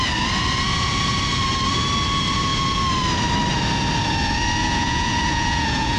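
Cinelog 35 cinewhoop drone's small brushless motors whining at a fairly steady pitch in cruising flight, over a rushing wind and propwash noise on the onboard camera's microphone. The whine sags slightly in pitch about halfway through.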